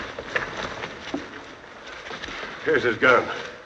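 Brief lines of men's speech in film dialogue, with a few small knocks and rustles between them.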